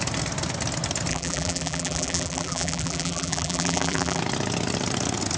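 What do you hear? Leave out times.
Several motorcycle engines idling and running together, a steady low rumble that holds throughout; tagged as Harley-Davidsons, likely big V-twins.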